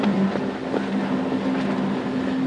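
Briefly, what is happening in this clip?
Motorboat engine running steadily with a low drone, over wind and water noise.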